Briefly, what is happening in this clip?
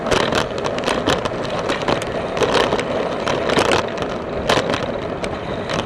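Bicycle rolling along an asphalt path.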